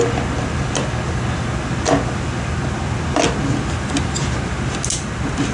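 About five sharp metallic clicks and taps, a second or so apart, as a Voigtlander Nokton 50 mm f/1.5 lens is handled and twisted onto the bayonet mount of a Leica M240 rangefinder body. A low steady hum runs underneath.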